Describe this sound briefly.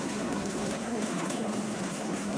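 Many large waist bells of Glöckler runners clanging together as a group trots past: a loud, continuous jangle of metal bells.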